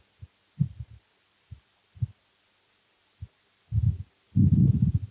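A muffled voice in short, scattered fragments with pauses between them, growing louder and longer near the end.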